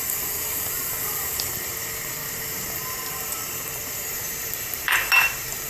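An egg frying in hot oil in a pan, a steady sizzle. Near the end come two quick sharp knocks, the loudest sounds here.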